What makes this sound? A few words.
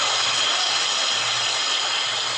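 applause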